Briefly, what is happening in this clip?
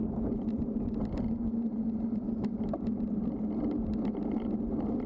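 Steady wind and tyre noise from a moving bicycle, picked up by a camera riding along on it, with a constant low hum and scattered small ticks and rattles.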